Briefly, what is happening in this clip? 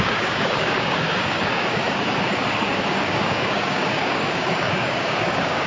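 Steady rushing of flowing water, as from a stream or waterfall, holding even throughout.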